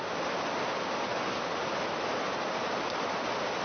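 Steady rushing of a rocky mountain stream, the Little River, running over boulders.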